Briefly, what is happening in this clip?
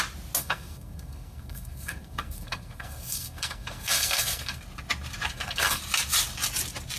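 Plastic packaging of a trading-card mystery pack being torn open and handled: crinkling, tearing rustles with a few sharp clicks and snaps.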